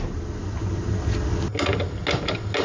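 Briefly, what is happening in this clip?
Hand woodworking.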